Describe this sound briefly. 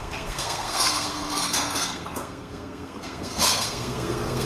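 Metal sheet pans and oven rack clattering as trays of dough are loaded into an LBC rack oven.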